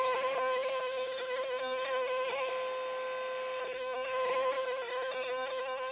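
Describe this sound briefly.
An upright vacuum cleaner and a hand-held hair dryer running together, switched on to overload the circuit and trip the breaker.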